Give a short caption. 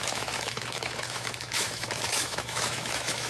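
Packing material crinkling and crackling in irregular bursts as a shipped orchid is unwrapped, over a steady low hum.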